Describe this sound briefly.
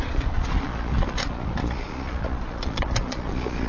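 Transition Sentinel mountain bike riding a trail: tyres rolling over the ground and wind rushing over the microphone, with scattered clicks and knocks.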